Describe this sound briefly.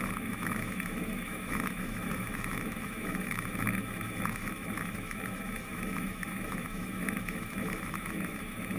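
Steady road and wind noise from a vehicle driving along a city street, with wind buffeting the microphone.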